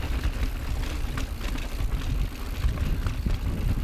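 Wind buffeting an action camera's microphone as a 2018 Intense Carbine 29er mountain bike rolls fast over rough slickrock. A loud low rumble carries many short clicks and knocks from the tyres and bike rattling over the rock.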